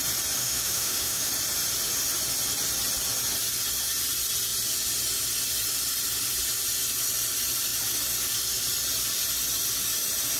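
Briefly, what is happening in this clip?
Glassblowing bench torch burning with a steady hiss while glass rod is heated in its flame.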